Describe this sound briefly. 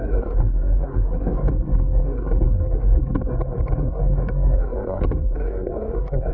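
Riding noise from a camera on a moving bicycle on a paved path.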